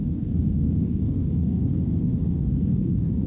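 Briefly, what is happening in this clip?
Steady low rumble of an airliner cabin in flight: engine and airflow noise heard from inside the cabin.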